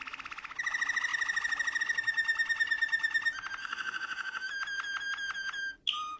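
Domestic canary singing: long, fast trills that switch to a new pitch and speed every couple of seconds, then break into separate sharp whistled notes about three a second near the end.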